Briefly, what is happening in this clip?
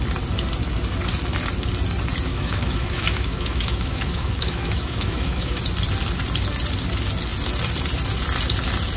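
Breaded chicken breast pieces deep-frying in hot oil as more are lowered in.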